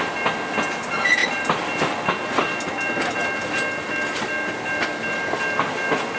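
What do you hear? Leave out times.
Amtrak stainless-steel passenger cars rolling past close by, wheels clicking irregularly over the rail joints, over a steady high-pitched whine.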